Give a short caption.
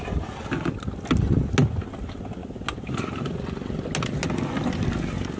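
Wet mesh net trap being hauled and gathered out of pond water at the side of a small boat: water sloshing under a steady low rumble, with scattered sharp clicks and knocks.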